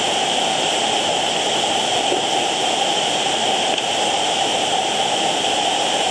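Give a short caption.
Steady rush of a nearby mountain stream and waterfall.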